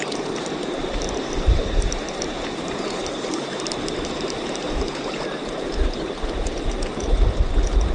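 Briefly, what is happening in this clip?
River water running steadily, with a few brief sharp clicks.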